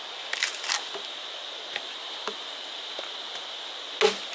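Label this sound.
chopping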